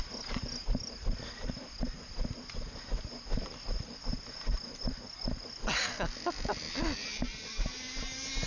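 Footsteps on grass, about two and a half steps a second, each one a dull thud as the body-worn camera jolts with the stride. A thin, steady high-pitched whine runs under them until about two-thirds of the way through, then a brief rustling clatter breaks in, and a steady low hum starts near the end.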